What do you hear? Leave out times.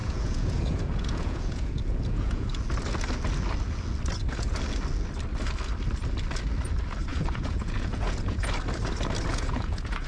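Norco Range VLT electric mountain bike descending fast over dirt and rock: wind rumbling on the action-camera microphone, tyres crunching over the trail, and frequent knocks and rattles from the bike as it hits rocks and bumps.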